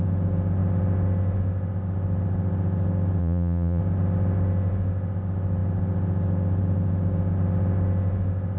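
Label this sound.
ferry engine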